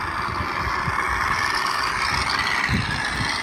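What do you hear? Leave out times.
Radio-controlled scale dump truck driving, with a steady engine-like running sound.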